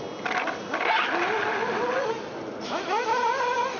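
HPI Savage RC monster truck's small nitro engine revving up and down under changing throttle, with a rush of noise through the first three seconds.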